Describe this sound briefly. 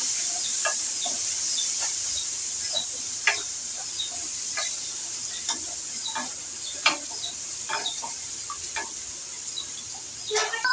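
Onions, garlic, ginger and green chillies sizzling in oil in a metal karahi as a wooden spoon stirs them, with scattered short ticks and clicks.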